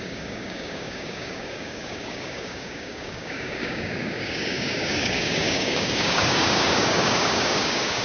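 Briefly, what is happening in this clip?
Small ocean waves breaking on a sandy beach.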